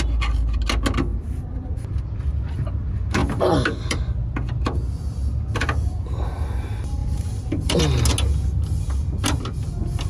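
Open-end wrench working the bolts of a drive shaft center bearing bracket, with sharp metal clicks. Three brief squeals fall in pitch, about four seconds apart, over a steady low hum.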